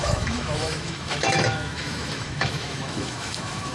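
A carbon steel wok on a portable gas stove gives a single short metallic clink about one and a half seconds in, with a lighter tap near the end, over a low steady background.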